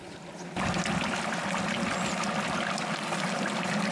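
Large pot of spiced gravy with a whole goat in it boiling hard, bubbling and popping steadily. It comes in loud about half a second in.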